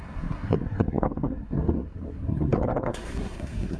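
Wind noise on the microphone, with irregular knocks and scrapes from an upended hot tub being shifted on a spa slider, including a hissy scrape about three seconds in.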